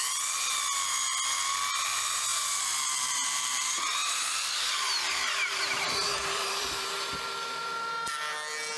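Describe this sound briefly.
Knocks and thuds of a rough wooden slab being handled on a workbench.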